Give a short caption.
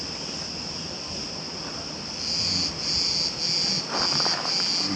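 Insects shrilling.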